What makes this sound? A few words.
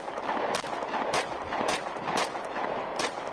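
gunshot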